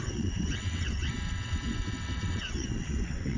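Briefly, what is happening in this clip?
Electric hydraulic pump and valve servos of a 1/16 RC hydraulic excavator whining in four short spurts, each ramping up in pitch, holding and dropping back as the boom and bucket move.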